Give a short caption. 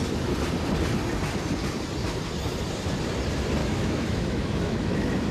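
A freight train's cars rolling past at close range: a steady rumble of steel wheels on the rails as flatcars, boxcars, a tank car and covered hoppers go by.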